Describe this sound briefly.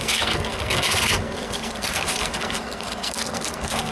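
Fiberglass being sanded by hand with sandpaper on a sanding pad, in stretches of quick back-and-forth scratching strokes with short pauses between. The damaged laminate is being sanded out around a cracked, water-damaged section.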